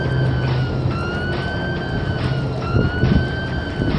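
A high siren-like tone rising and falling about once a second over a steady low hum, with a few low bumps in the last second and a half.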